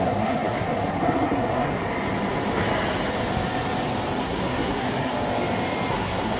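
Steady hum and hiss of running machinery, with a faint steady whine.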